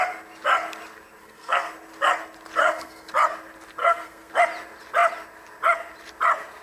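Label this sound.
dog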